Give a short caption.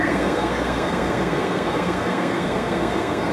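Machinery of a 1964 Gebauer hydraulic lift.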